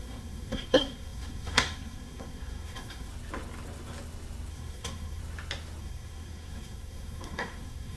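Scattered light clicks and taps of hands working on an outboard motor's wiring and plastic electrical parts, the two loudest about a half and one and a half seconds in, over a faint low steady hum.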